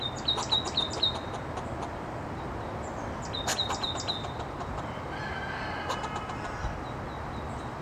Mountain blvd. Oakland - squirrel
squirrel and his "stress call" and the dogs and Barney - The Rooster /// plus some airplanes always passing above our heads